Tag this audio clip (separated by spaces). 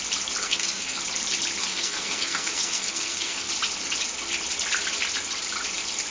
bath bathroom Shower sink water